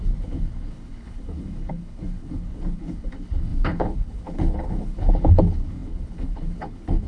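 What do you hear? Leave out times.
Sounds of a boat at sea: water lapping against the hull and a low uneven rumble, with scattered knocks and clicks.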